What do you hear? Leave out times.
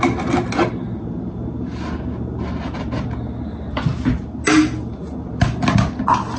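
Scattered clicks and taps of a small plastic spoon against a measuring cup and the rim of a plastic juice bottle as stevia is spooned in.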